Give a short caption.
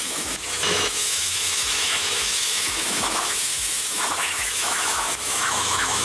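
CNC plasma torch arc cutting quarter-inch copper plate: a loud, steady hiss of the arc and cutting air.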